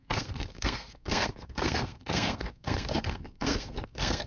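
Scissors cutting through a sheet of paper in a steady run of crisp snips, about two a second.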